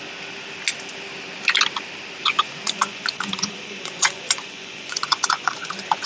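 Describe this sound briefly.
Typing on a computer keyboard: irregular runs of light key clicks.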